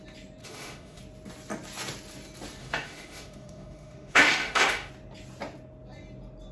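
Hands unsealing and handling an Apple AirPods Pro cardboard box: light scrapes and clicks, then two loud rasping scrapes a little after four seconds.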